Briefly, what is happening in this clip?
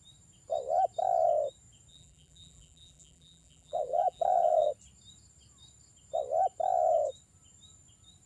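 Spotted dove (tekukur) cooing.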